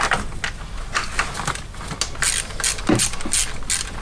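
Hand ratchet clicking in short, irregular runs as the intake manifold bolts on a BMW N52 engine are tightened by hand, with a heavier knock about three seconds in.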